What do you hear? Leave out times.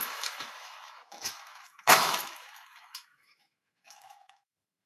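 Handfuls of small beads dropped onto a hard floor, each landing as a sudden clatter that tails off as the beads scatter and roll.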